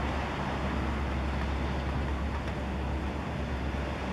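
Steady low rumble with an even hiss: wind and distant engine noise of outdoor ambience, with no distinct events.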